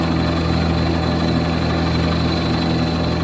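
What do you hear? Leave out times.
Benchtop drill press motor running with a steady hum while drilling pin holes through a knife handle scale.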